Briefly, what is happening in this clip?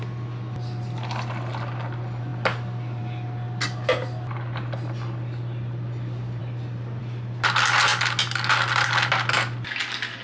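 Kitchen sounds of an iced latte being made.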